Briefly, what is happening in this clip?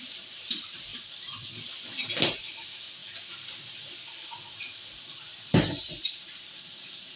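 Kitchen tap running into a stainless steel sink while dishes are washed, with a few sharp knocks and clatters of crockery and cutlery in the sink.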